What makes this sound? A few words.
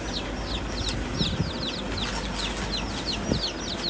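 chick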